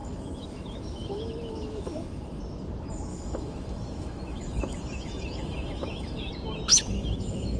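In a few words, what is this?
birds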